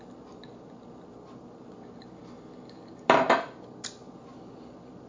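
A drinking glass set down on a table a little past three seconds in, two quick knocks, followed by a single light clink; otherwise quiet room tone with a few faint ticks.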